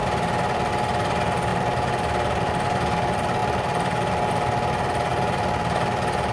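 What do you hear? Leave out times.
Film projector running steadily: a continuous motor whir with a fast, even mechanical clatter from the film drive, unchanging throughout.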